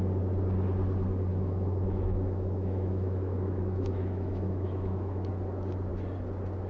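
An engine running steadily at a low, even hum that slowly fades, with a few faint ticks.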